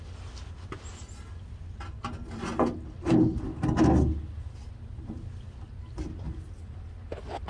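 Metal lid of a Little Chief electric smoker being handled and set in place: light knocks and rattles, then two loud clunks a little under a second apart near the middle.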